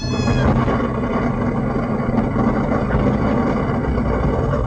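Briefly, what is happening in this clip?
Diamond single-engine airplane on its landing roll, engine at idle.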